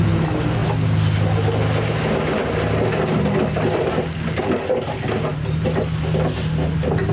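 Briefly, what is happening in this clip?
Diesel engine of a heavy earthmoving machine running steadily under load.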